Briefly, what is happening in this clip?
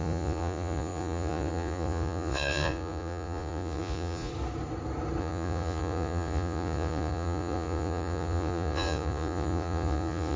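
Steady low rushing hum of a gas stove burner heating oil in a pot, with no sizzle yet.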